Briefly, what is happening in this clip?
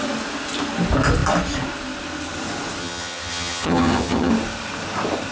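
Kitchen utensils clattering: a few knocks of a pan and dishes.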